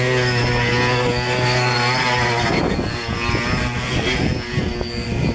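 Wooden ox cart axle 'singing' as the cart rolls, the axle rubbing in its wooden bearings: a steady droning whine with many overtones. It breaks off about three seconds in, followed by shorter, uneven squeaks and knocks.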